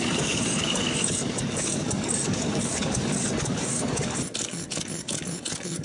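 Vintage single-cylinder stationary farm engines running with a dense mechanical clatter. A steady high whine drops out about a second in. Near the end, sharp, even clicking at about five a second comes to the fore.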